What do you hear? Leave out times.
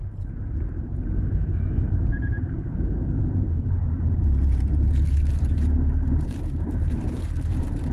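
Street ambience: a steady low rumble of road traffic mixed with wind on the phone's microphone.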